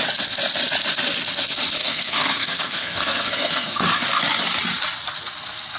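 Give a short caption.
Battery-powered Plarail toy train motors whirring along plastic track, with rattling and clicking of the wheels and couplings.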